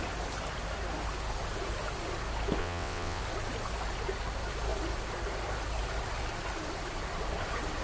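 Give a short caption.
Steady, even rushing noise like running water, with a low hum underneath.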